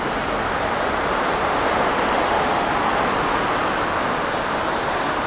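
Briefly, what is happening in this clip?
Steady city street traffic noise from cars passing on the adjacent road, swelling and easing gently.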